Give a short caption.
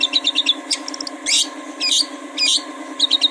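Long-tailed shrike (cendet) singing.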